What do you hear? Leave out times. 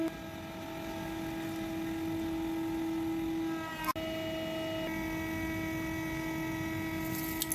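Hydraulic press running with a steady, pitched motor-and-pump whine.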